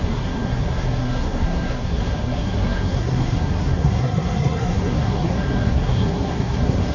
Berlin-Friedrichshain, Berlijn, Duitsland - Patio with howling dog
Recorded from the bathroom of a rented apartment. The dog howled and barked all day.
Zoom H2 internal mics.